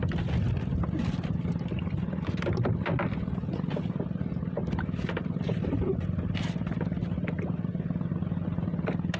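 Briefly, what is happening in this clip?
Small fishing boat's engine running steadily at trolling speed, a constant low drone.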